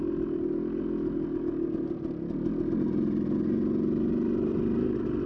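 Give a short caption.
KTM two-stroke dirt bike engine running under load, its pitch rising and falling as the throttle opens and closes, with some rattle from the bike.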